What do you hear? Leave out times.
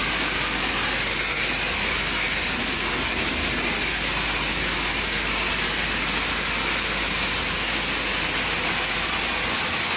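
Snow foam being sprayed onto a car from a foam lance: a steady, loud hiss of foam spray.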